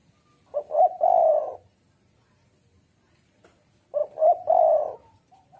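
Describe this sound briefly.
Spotted dove (tekukur) cooing.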